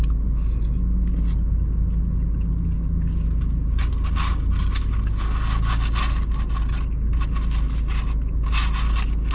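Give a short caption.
Steady low rumble of an idling car with its air conditioning on, heard from inside the cabin. Over it come irregular bursts of paper rustling and chewing as fries are taken from a paper carton and eaten.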